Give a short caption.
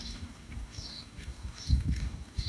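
Kittens chewing and gnawing on a raw chicken neck, with faint wet clicks. A bird chirps repeatedly in the background.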